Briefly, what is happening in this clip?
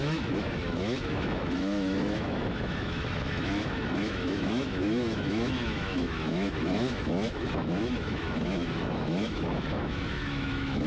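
Enduro dirt bike engine ridden hard, its pitch rising and falling again and again as the throttle is opened and shut, with short knocks and rattles from the rough ground.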